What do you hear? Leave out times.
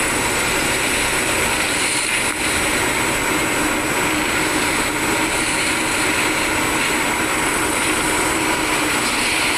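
Boat engine running steadily underway, mixed with the rush of wind and water.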